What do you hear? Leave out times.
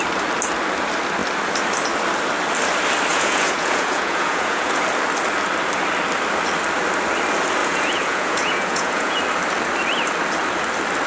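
Water spraying from a garden hose, a steady hiss of spray landing.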